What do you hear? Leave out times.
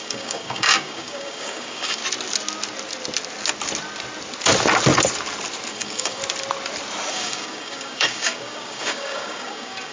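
Scattered clicks, knocks and scrapes of thin sheet metal and bar clamps being worked on a small sheet-metal bending brake.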